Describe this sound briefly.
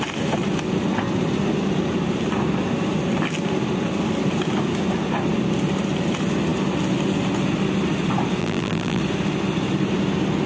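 Kobelco crawler excavator's diesel engine running steadily under load while its bucket tears into a bamboo thicket, with scattered sharp cracks and snaps of splintering stems and branches.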